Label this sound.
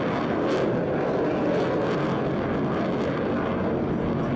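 jet engine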